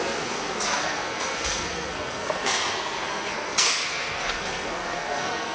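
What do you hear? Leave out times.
Ice hockey play in an arena: a steady wash of skating and crowd noise, broken by several sharp cracks of sticks on the puck and the puck against the boards.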